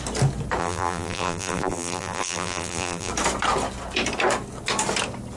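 Plastic weights being hung on the pegs of a plastic math balance, making about a dozen sharp, irregular clicks and clacks.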